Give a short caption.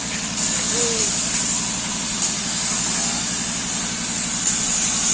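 Gravity-feed automotive paint spray gun hissing steadily as a coat of white paint is sprayed across a car door.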